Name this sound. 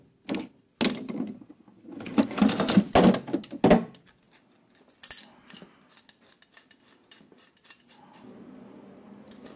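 tools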